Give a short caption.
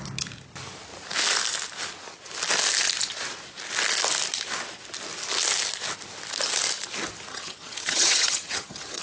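A wet, soap-lathered foam sponge squeezed and kneaded by hand.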